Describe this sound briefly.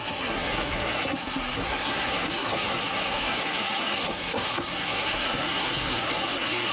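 Hunslet steam locomotive heard from its footplate while running.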